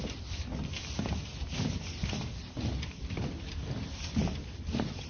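Walking footsteps, about two a second, over a low steady rumble.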